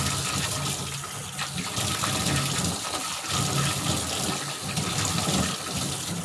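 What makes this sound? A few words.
water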